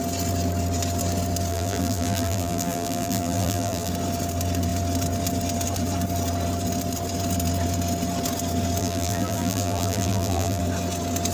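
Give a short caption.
Shielded metal arc (stick) welding on 10-inch carbon steel pipe, running the capping pass.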